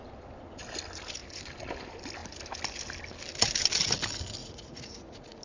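Water splashing and sloshing beside an inflatable boat, with a few sharp knocks; loudest around three and a half seconds in.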